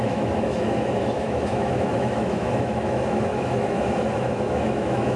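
Gas forge burning at full heat: a loud, steady, unbroken rushing noise from its burner flame.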